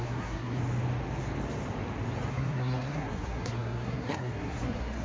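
Urban street ambience: a steady low mechanical hum, such as a vehicle engine running, over a background wash of city noise, with a few faint clicks and one brief high chirp near the middle.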